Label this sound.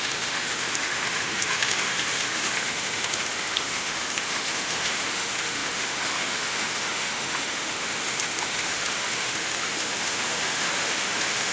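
rain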